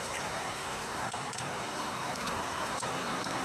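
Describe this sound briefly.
A few light, sharp metallic clicks and ticks, irregularly spaced, from a wrench and fittings being handled at a rear disc-brake caliper during brake bleeding, over a steady faint hiss.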